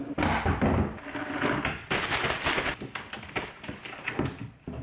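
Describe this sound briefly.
Plastic trash bag rustling and crinkling as a full bag is lifted out of a kitchen trash can and a fresh liner is shaken open and fitted into it, with a few knocks from the plastic bins.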